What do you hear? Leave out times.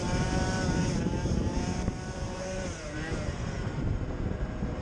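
Small two-stroke scooter engine, a Piaggio Zip's, revving hard under acceleration.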